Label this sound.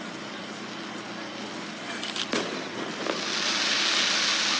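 firework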